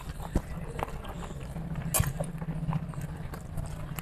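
Hand mixing rice on a stainless steel plate, with small clicks from fingers on the metal and one sharp clink about two seconds in.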